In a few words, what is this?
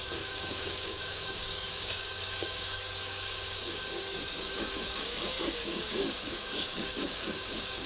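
scraping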